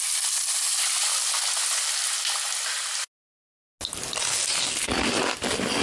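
Panko-breaded shrimp frying in hot oil with a steady sizzle. It cuts off, and after a short silence come several loud, crisp crunches of the fried panko crust.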